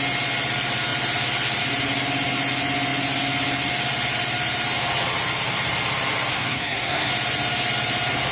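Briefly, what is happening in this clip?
CNC automatic belt-polishing machine for pliers running.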